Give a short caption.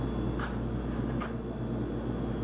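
Steady low mechanical drone with a constant hum, broken by a few faint clicks.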